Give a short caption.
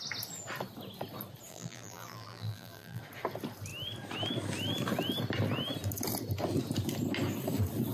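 A small bird calls several times in quick runs of four or five falling chirps.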